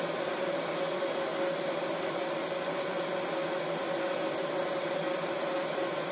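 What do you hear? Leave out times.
High-speed countertop blender running at full speed, blending a liquid salad dressing with a steady loud whine.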